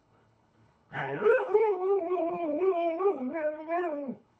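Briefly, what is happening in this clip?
A dog howling: three long, wavering calls, the first at once.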